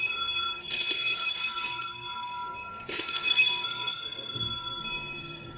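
Altar bells rung at the elevation of the chalice after the consecration. The first peal is already fading, then two more sharp ringings come about one second and three seconds in, each leaving several clear bell tones that slowly die away.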